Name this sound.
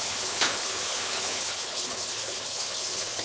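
tap water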